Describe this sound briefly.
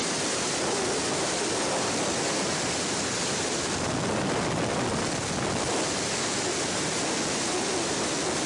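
Loud, steady rush of freefall wind blasting across a skydiver's helmet-mounted camera microphone.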